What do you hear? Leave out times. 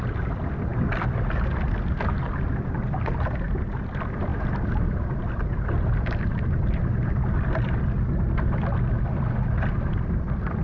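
Steady low rumble of wind and water around a small wooden outrigger fishing boat at sea, with scattered light knocks and clicks.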